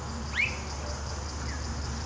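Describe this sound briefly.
Steady high-pitched chorus of insects.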